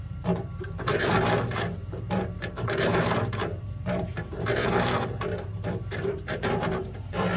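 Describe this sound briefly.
Concrete mixer running with its drum tipped, wet concrete scraping and sliding out of it in irregular gritty rasps over the motor's low hum.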